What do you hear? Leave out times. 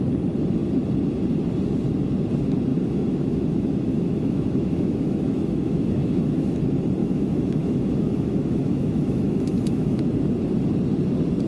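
Steady low roar of a jet airliner's engines and rushing air, heard from inside the passenger cabin on final approach.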